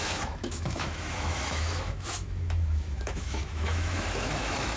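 Handling noise: soft rubbing with several light clicks, over a steady low hum.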